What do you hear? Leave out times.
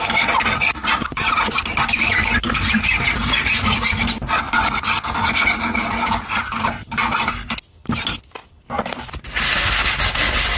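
Hand file scraping back and forth across a silver and copper mokume gane plate held against a wooden bench pin, in quick uneven strokes.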